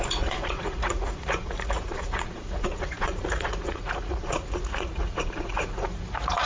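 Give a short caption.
Close-miked biting and chewing of a whole cooked abalone: a steady run of small wet mouth clicks.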